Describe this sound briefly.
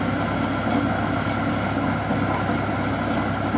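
Diesel tractor engine running steadily under load while driving a chain trencher that digs through the soil.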